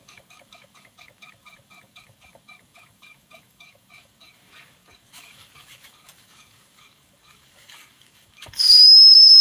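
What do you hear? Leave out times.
Victorian toy vertical steam engine with an oscillating cylinder running fast, its rapid, even chuffing slowing and fading as it runs down.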